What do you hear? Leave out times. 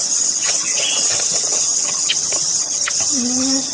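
A steady, high-pitched drone of jungle insects. Over it come three short sliding 'mm' sounds of someone wincing at a sour bite, a few small mouth clicks from chewing, and a brief hiss of breath.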